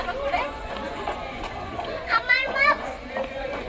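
Indistinct voices of a few people talking as they walk, with a higher voice calling out briefly in the second half.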